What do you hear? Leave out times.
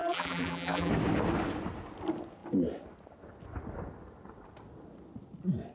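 3-inch (75 mm) aerial firework shells launched from mortar tubes and bursting overhead.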